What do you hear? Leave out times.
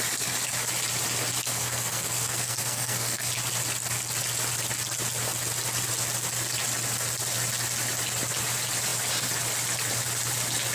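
Rain falling on desert scrub and ground.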